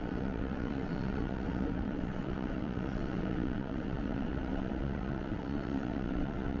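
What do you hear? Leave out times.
R160 subway train pulling out of the station and picking up speed, heard from inside the car: a steady rumble of wheels on rail under the propulsion hum.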